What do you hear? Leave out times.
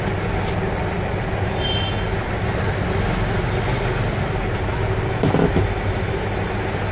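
Steady low background rumble.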